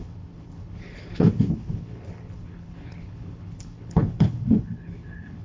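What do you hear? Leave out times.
Objects being set down on a cardboard box.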